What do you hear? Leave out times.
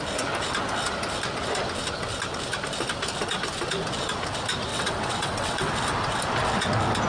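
Water poured from a jug through a funnel into a miniature steam locomotive's boiler.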